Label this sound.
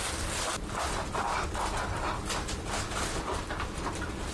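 pet carrier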